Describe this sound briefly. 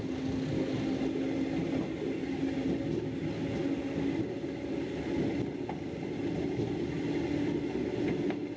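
Electric multiple unit commuter train running through the station yard, heard from inside its rear cab.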